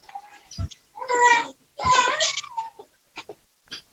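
Two short, high-pitched animal calls about a second apart, with a few faint clicks around them.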